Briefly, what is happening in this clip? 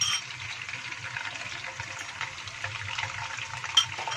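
Beaten egg hitting hot oil in a non-stick wok and sizzling as it fries.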